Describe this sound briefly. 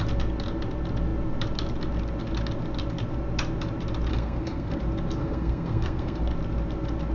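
Typing on a computer keyboard: a continuous run of quick key clicks, over a steady low hum.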